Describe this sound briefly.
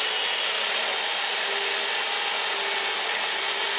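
Vintage Milwaukee 2-horsepower electric chainsaw with a 36-inch bar and rip chain, rip-cutting a holly log lengthwise under load.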